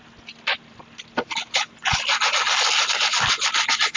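A brush scrubbing a circuit board wet with cleaner around a freshly soldered QFP chip, cleaning off flux residue. A few separate strokes come first, then about two seconds in rapid, steady back-and-forth scrubbing.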